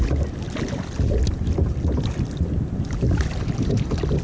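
Wind buffeting the microphone with a steady low rumble, over water slapping around a kayak, with scattered sharp splashes as a small fish is reeled to the surface and lifted out.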